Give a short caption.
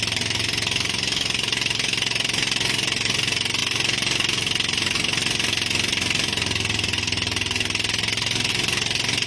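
Tow boat's engine running steadily under way while towing, a low hum that shifts slightly in pitch a couple of times, under a constant hiss of wind and water spray.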